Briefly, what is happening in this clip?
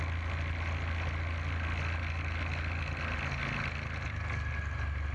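Motorboat engine running steadily under way, over a constant rushing hiss.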